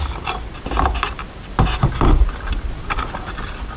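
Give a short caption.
Hand handling noise from wires, plug connectors and a small plastic box being fitted onto a wooden frame: irregular clicks and taps with some rustling. No motor or servo is running.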